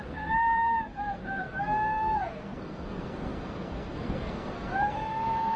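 A young child's high voice calling out three times in long, drawn-out calls, each rising and then falling in pitch, over a steady rushing noise.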